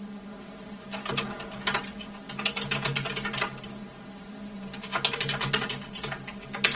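Computer keyboard typing, faint: two short bursts of keystrokes, the first about a second in and the second about five seconds in, over a low steady hum.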